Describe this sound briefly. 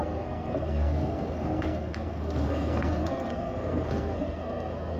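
A forestry harvester's diesel engine and hydraulics run steadily as the LogMax 6000B head grips and moves a wind-thrown tree, with sharp cracks of wood now and then.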